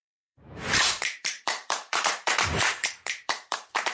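A short rising swell of noise, then a quick run of sharp hand claps, about five a second.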